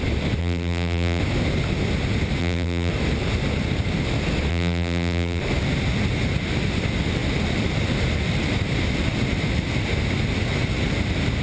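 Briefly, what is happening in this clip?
Steady loud wind rush over a wing-mounted camera on a Van's RV-8A light aircraft, with the engine and propeller running underneath through takeoff and climb-out.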